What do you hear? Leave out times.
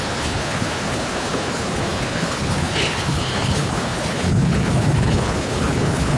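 Thunderstorm.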